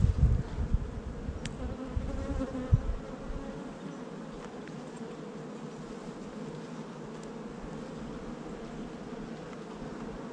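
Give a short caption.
Honeybees buzzing in a steady hum around an opened hive.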